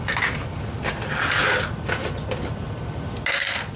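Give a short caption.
Inch-and-a-quarter wood screws rattling and clinking against each other in a glass jar as it is handled, opened and picked through, in several short bursts.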